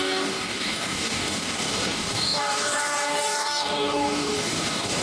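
Diesel locomotive horn sounding a chord in separate blasts over the rumble and clatter of a passing train's wheels on the rails. One blast fades out about half a second in, a longer one starts about two and a half seconds in and holds for some two seconds, and another begins at the very end.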